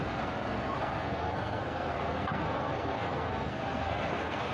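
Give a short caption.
Kubota M95 tractor's diesel engine running steadily as it pulls a three-disc plough through hard, dry soil. Scattered knocks sound over the engine.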